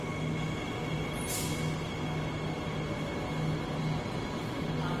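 Transperth electric suburban train moving slowly alongside the platform: a steady low motor hum with a thin electric whine above it. About one and a half seconds in comes a short hiss of air.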